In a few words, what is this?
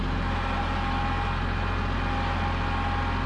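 tractor engine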